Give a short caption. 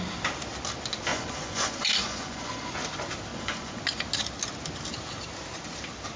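Sharp metallic clicks and scrapes of a screwdriver and hands levering the old front crankshaft oil seal off the crankshaft nose of a Land Rover 2.25 engine.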